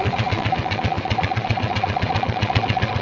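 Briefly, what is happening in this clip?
A boat engine running steadily with a rapid, even knocking beat.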